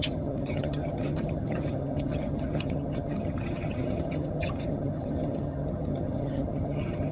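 Close-up chewing of food with small wet clicks and smacks scattered through, over the steady low hum of an idling car with its air conditioning running.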